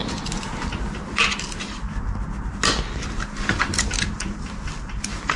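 A thin metal pick prying at the plastic clips of an AD244 alternator's rear cover: light scattered ticks and scrapes, with two sharper clicks about a second and a half and two and a half seconds in.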